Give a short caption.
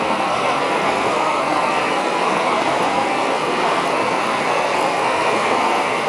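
Steady wash of sea surf breaking on the beach.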